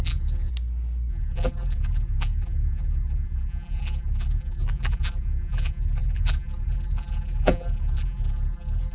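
Light plastic clicks and taps from handling a plastic machine-embroidery hoop and its clamp, scattered through, with a few sharper clicks near the end, over a steady low hum.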